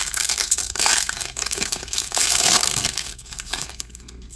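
Wrapper of a 2015 Bowman Jumbo baseball card pack crinkling and crackling as it is torn open and the stack of cards pulled out. It is loudest about a second in and again in the middle, then dies away near the end.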